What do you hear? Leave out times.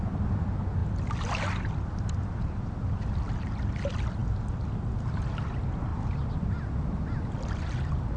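Outdoor lakeside ambience: a steady low rumble with a few short duck calls scattered through it.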